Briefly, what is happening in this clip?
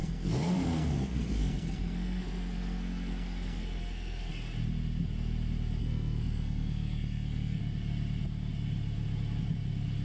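Car exhaust at the tailpipe, fitted with a manually worked valve made from a used throttle body.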